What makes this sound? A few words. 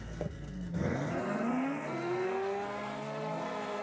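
car engine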